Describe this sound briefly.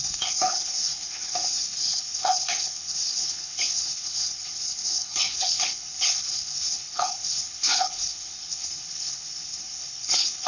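Sliced onion, garlic, ginger and green chillies sizzling in hot ghee in a non-stick pan, stirred with a spatula that clicks against the pan now and then.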